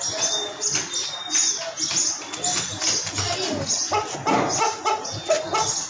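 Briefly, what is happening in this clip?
Black Aseel chickens clucking, with a rooster flapping its wings, over a fast high chirping that repeats throughout.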